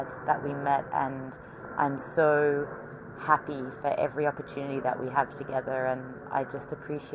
Ritournelle, London
to be continued